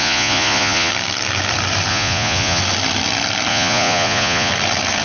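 Demolition derby car engines running in a loud, steady din, idling rather than revving hard.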